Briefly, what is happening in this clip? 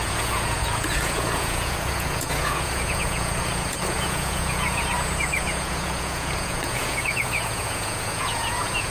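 Chickens clucking.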